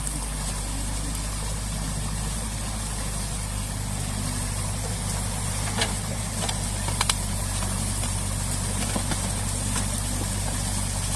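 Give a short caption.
New Holland Kobelco E 50.2 C mini excavator's diesel engine running steadily, over the rush of water pouring through the breached beaver dam.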